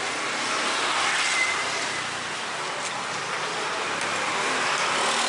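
Steady street traffic noise from passing vehicles, with one sharp click about three-quarters of the way through.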